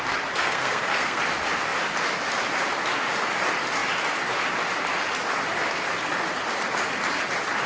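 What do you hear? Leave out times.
A large audience in a concert hall applauding, a dense, steady clapping that holds at the same level throughout.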